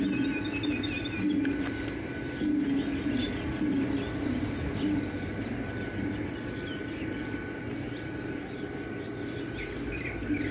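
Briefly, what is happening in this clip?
Insects chirring steadily, with a few short bird chirps and some irregular low bumps.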